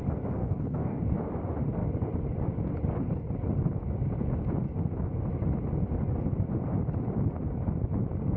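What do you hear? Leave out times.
Steady wind rushing and buffeting over the microphone of a camera on a moving bicycle, a low, unbroken rumble.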